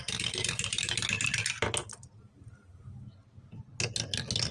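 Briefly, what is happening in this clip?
Marbles clattering down a wooden spiral marble-run tree, one after another.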